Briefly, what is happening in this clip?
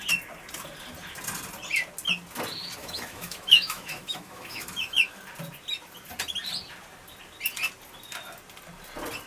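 Red mosaic canary hen building her nest: wings fluttering, and the nesting grass rustling and crackling as she works it into the plastic nest pan, with frequent short, high bird chirps scattered throughout.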